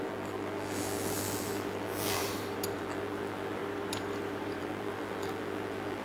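A steady low hum underlies a breath through the nose near the middle, then a few light clicks of a fork against a plate as a piece of pie is cut.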